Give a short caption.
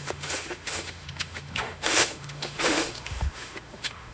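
Noodles being slurped in about five short sucking pulls, with chewing and small wet mouth clicks between them.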